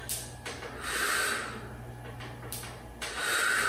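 A woman breathing hard during a Pilates exercise: two audible breaths about two and a half seconds apart, with a few light clicks between them.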